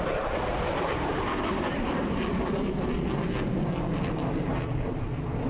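F-16 fighter jet's engine noise during a display pass: a loud, steady rumble with a crackle through the middle.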